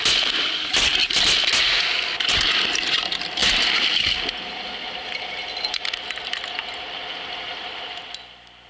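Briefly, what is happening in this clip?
Underwater Cardox discharge: carbon dioxide gas under high pressure rushing out of the fractured granite as a dense crackling and bubbling with many sharp cracks and pops.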